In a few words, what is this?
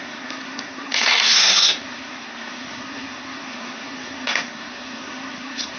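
power tool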